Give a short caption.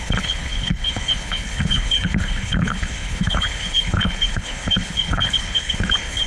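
Water sloshing and splashing irregularly against a camera held at the surface by a swimmer in a waterfall pool, over a steady low rumble of falling water.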